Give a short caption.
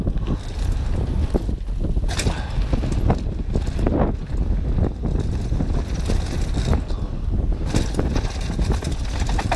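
Mountain bike riding fast down a dry dirt trail, heard from a helmet-mounted camera: tyres on loose gravel with frequent clattering knocks from the bike over bumps, under heavy wind rush on the microphone.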